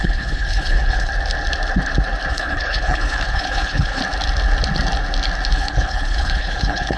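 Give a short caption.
Underwater sound picked up by a diver's camera: a steady mechanical hum holding two pitches, with scattered faint clicks through the water.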